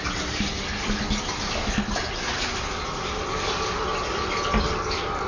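Apple cider vinegar pouring from a gallon plastic jug into the filler opening of a car's steel fuel tank, a steady stream of liquid running in. A sharp knock comes near the end.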